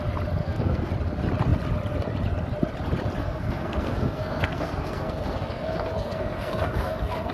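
Tractor engine running with a steady droning note as it drives through shallow water, with a low rumble of wind buffeting the microphone.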